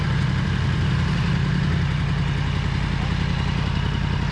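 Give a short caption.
Motorcycle engine running, a steady low drone.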